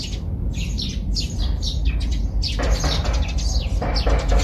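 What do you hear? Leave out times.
Small songbirds chirping: many short, high calls overlapping in a continuous chatter, over a low steady rumble.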